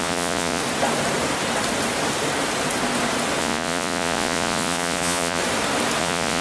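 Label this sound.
rain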